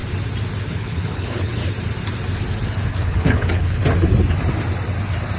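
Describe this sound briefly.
Heavy diesel earthmoving machinery running steadily with a low engine rumble that swells a few times, with scattered sharp clanks.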